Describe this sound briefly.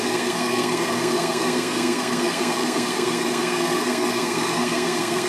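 Draft inducer blower of a high-efficiency gas furnace running steadily: an even motor hum with several steady tones over a rush of air.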